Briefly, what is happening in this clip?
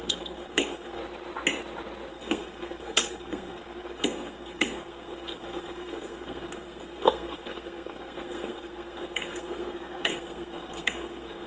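Close-up eating sounds: a fork clicking and scraping against a plate, with wet chewing, as a mouthful of baked chicken is eaten. The clicks come at irregular moments over a faint steady hum.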